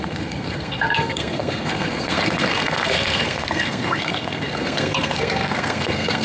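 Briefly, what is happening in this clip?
Small chunks of floating ice knocking against each other and against rounded shore rocks as small waves wash in, making bright clinking, tinkling notes over the sloshing water.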